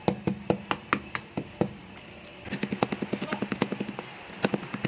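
Kitchen knife repeatedly striking raw pork belly on a wooden chopping board, pounding the meat to tenderise it. Strikes come about four or five a second, pause briefly about two seconds in, turn into a quicker run of lighter taps, then a few harder blows near the end.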